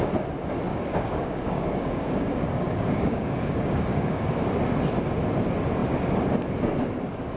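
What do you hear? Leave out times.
Interior sound of a Moscow metro 81-775/776/777 (Moskva-2020) train car running through the tunnel.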